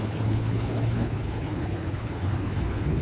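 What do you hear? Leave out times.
Road traffic on a city street: a steady rush of car tyres and engines.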